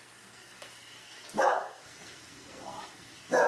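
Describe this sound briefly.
English bulldog barking at a Roomba robot vacuum.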